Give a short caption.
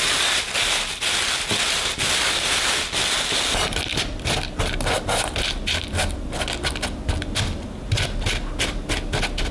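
Plastic bag crinkling.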